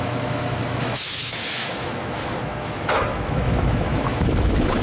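Hissing spray and a foaming chemical bath: a loud, short burst of hiss about a second in, a sharp knock about three seconds in, then a low churning, bubbling noise.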